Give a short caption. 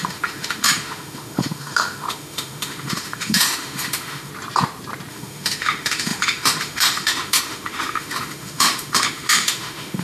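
Cairn terrier puppy eating fast from a metal bowl, the food and her muzzle clinking and rattling against it in quick, irregular clicks.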